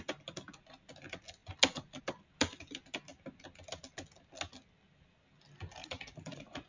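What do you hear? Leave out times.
Typing on a computer keyboard: a quick, uneven run of key clicks.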